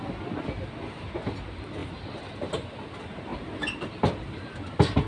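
Passenger train running slowly: a steady rumble with irregular sharp knocks as its wheels pass over rail joints and points.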